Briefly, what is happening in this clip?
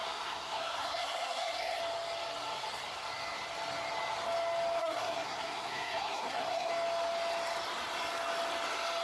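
Märklin model trains running on the layout: a steady high electric whine over a hiss of wheels on the track, swelling and fading a little as trains pass.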